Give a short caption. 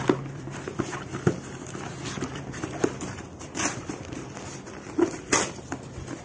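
Paper and corrugated cardboard packaging being torn and crinkled by hand.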